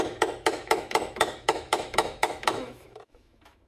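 Hammer striking quickly and evenly, about four blows a second, stopping about three seconds in.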